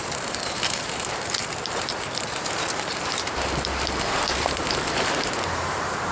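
Freshly lit wood fire of split kindling crackling as it catches, with many sharp, irregular pops.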